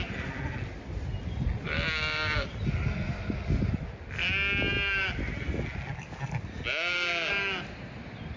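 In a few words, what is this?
sheep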